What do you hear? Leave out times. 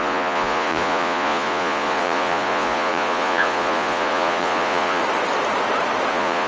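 Steady rush of shallow river water running over a stony bed, even and unbroken, with a couple of faint brief ticks.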